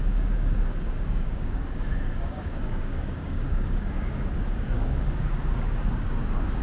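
City street traffic: a car's engine and tyres as it creeps along the street close by, over a steady low rumble of wind on the microphone.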